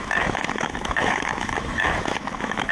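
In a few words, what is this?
ice skates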